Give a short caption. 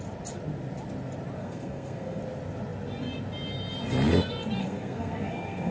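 MRT Putrajaya Line metro train running along the track, heard from inside: a steady rumble of wheels and traction motors.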